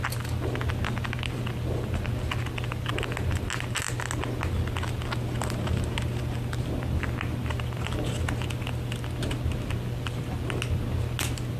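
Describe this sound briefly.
A gray squirrel gnawing and chewing on a thin wooden stick: faint, scattered crunches, clicks and scratches.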